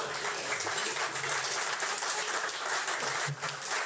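An audience applauding, many hands clapping together.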